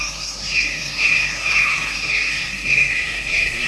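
A small animal's chirping call repeated steadily about twice a second, each chirp short and dropping slightly in pitch.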